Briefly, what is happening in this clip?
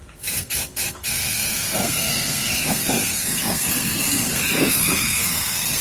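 Aerosol spray-paint can hissing as paint is sprayed onto a tractor wheel rim.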